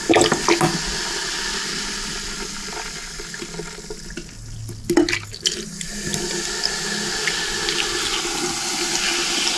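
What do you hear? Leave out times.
Vinegar poured from a plastic bottle into a bathtub drain packed with baking soda, with a few clicks and a soft hiss.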